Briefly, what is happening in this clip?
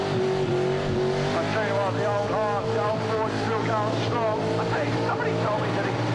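Ford Falcon XY GT's V8 held at high revs through a burnout, tyres spinning and squealing, the engine note wavering up and down.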